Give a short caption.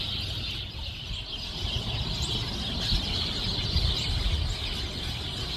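Wild birds calling and chattering in woodland.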